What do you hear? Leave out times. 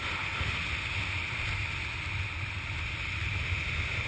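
Wind rushing over a helmet camera's microphone during a descent under an open parachute canopy.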